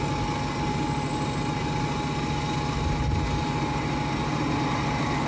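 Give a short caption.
A stationary London bus's engine idling with a steady low hum and a faint steady whine.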